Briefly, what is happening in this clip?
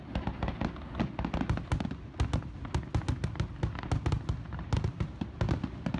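Aerial fireworks going off in a rapid, continuous barrage: many loud booms from bursting shells, with sharp bangs following close on one another.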